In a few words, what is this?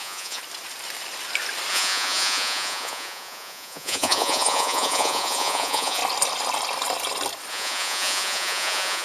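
pouring water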